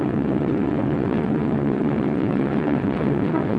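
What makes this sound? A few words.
machinery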